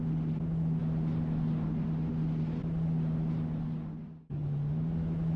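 Jet ski engine running with a steady drone, over the rush of water and spray. The sound fades away and drops out briefly about four and a half seconds in, then cuts straight back in.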